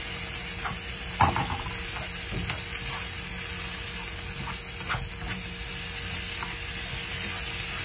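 Mashed green-plantain tigrillo sizzling in a nonstick frying pan while a spatula stirs and scrapes through it, with scattered knocks of the spatula against the pan. The loudest knock comes about a second in.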